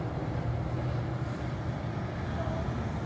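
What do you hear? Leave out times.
A pack of dirt-track stock cars racing around the oval with engines running hard. Engine pitches sweep up and down as cars pass close by.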